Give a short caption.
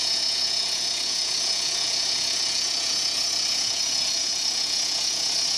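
BPI 112 rock drill rig drilling a production blast hole in quarry rock: a loud, steady drilling noise with a strong high hiss as dust is blown out of the hole.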